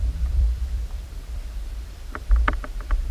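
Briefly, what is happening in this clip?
Underwater sound picked up through a submerged camera: a steady low rumble of water.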